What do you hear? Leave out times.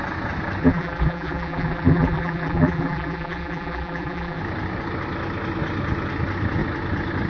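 Mercedes-Benz Actros 3340 truck tractor's V6 diesel engine starting up and idling steadily.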